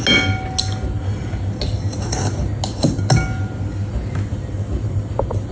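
Metal fork and knife clinking against a ceramic bowl while a big pickle is cut, each clink ringing briefly. The two sharpest clinks come right at the start, with lighter taps about half a second in and around three seconds in.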